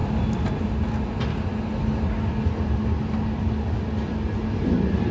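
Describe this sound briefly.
Passenger train coach running on the track, heard from the open doorway.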